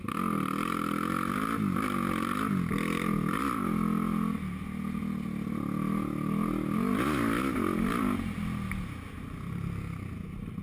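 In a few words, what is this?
engine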